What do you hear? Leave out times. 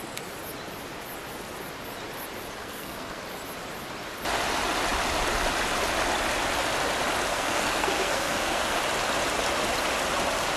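Steady rush of flowing water, with a few soft low thumps.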